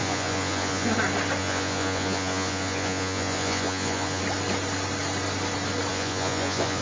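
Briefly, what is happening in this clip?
Steady rush of water falling from a garden's artificial waterfall, with a low steady hum underneath.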